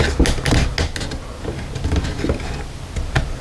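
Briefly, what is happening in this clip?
A thin plywood panel pressed and worked by hand into a tight-fitting plywood console frame: irregular wooden knocks, taps and rubbing.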